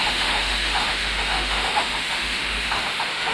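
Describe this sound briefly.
Steady rain falling during a thunderstorm, with many separate drops tapping close by.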